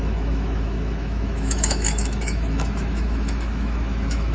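Plastic cat toy ball with a bell inside, jingling and rattling on a tile floor as a kitten bats it. A quick cluster of jingles comes about two seconds in, followed by a few scattered ticks, over a steady low hum.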